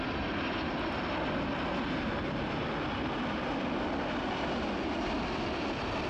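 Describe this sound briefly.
Boeing 747-400F freighter landing and passing close by.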